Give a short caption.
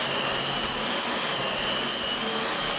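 Dyson DC15 ball upright vacuum cleaner running steadily: a high motor whine over rushing airflow, with a low hum that shifts slightly as it is moved about.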